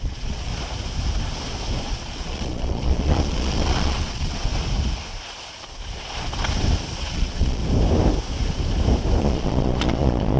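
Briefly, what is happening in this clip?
Wind buffeting the microphone of an action camera on a skier going fast downhill, with the hiss of skis sliding on groomed snow.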